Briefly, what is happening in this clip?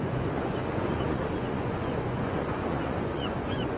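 Ocean surf breaking and washing on a beach, a steady rush.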